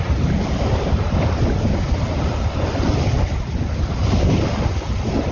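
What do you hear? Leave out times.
Wind buffeting the microphone over small waves washing in on a shallow sandy shore, a steady rushing noise with a heavy low rumble.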